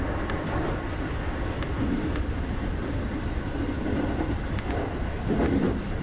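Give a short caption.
Running noise of a JR West 223-series electric train heard inside its front cab car (KuHa 222, a car without motors): a steady rumble of wheels on rail with scattered short knocks.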